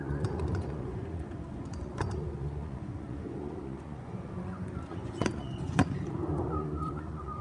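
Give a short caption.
Trick scooter wheels rolling on asphalt.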